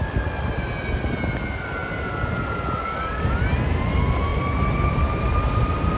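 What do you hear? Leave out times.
An emergency vehicle siren wails slowly.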